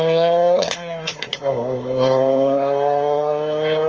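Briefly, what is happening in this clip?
2022 Subaru WRX's turbocharged flat-four through an aftermarket axle-back exhaust, accelerating hard away through three upshifts: the note climbs in each gear and drops at each shift, with a few sharp pops at the gear changes.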